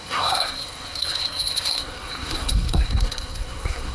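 Small metal bite-alarm bell on a ledger rod tinkling with a high, thin ring as it is handled and clipped on, with a low rumble about three seconds in.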